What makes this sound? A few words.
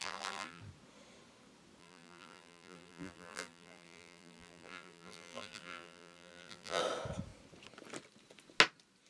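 stirring glass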